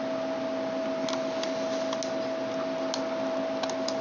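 A few faint, scattered clicks and taps as fingers work a flat ribbon cable into its connector on a laptop board, over a steady faint hum.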